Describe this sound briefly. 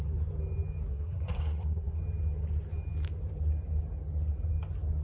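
Steady low wind rumble on the microphone.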